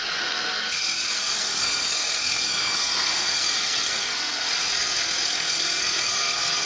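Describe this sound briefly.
Homemade table circular saw driven by an electric motor, ripping a board lengthwise: the blade whines steadily as it cuts wood. The sound of the cut swells and eases several times as the board is fed through.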